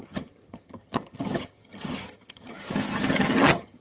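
A dull knife scraping and cutting through packing tape along the seam of a cardboard shipping box in short strokes, then one longer, louder scrape of about a second near three seconds in.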